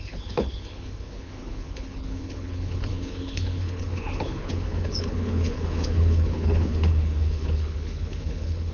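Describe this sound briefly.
Clear plastic cling film being pulled off its roll and stretched around a sneaker sole, crinkling and squeaking.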